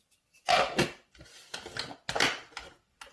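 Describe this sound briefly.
Small electric mini chopper whirring as it blends herbs, green pepper and onion.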